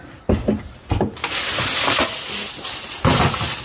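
A thin plastic shopping bag crinkling and rustling as it is handled and pulled out of a cardboard box, for about two seconds. A few light knocks come before it and one sharper knock right after.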